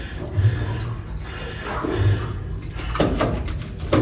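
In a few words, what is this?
water pump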